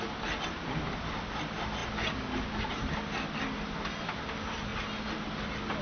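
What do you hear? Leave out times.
Small irregular metallic clicks and scrapes from hand work on a tractor loader's steel arm, over a steady low hum.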